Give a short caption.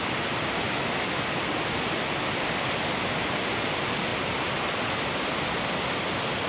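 Steady, even hiss of rain falling.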